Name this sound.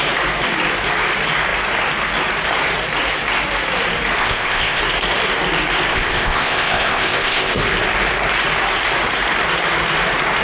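applause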